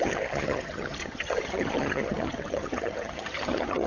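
Canoe paddles dipping and pulling through lake water, with irregular splashes and drips.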